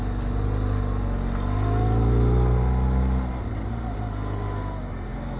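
Benelli TRK 502X motorcycle's parallel-twin engine pulling up a steep hill climb with a low rumble. Its revs rise for a couple of seconds and then ease off about three seconds in.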